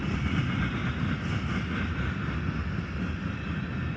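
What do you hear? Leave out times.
Freight train's gondola cars rolling past, a steady noise of steel wheels running on the rails.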